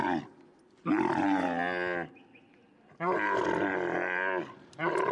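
Camel grunting: four drawn-out calls of about a second each, with short pauses between them.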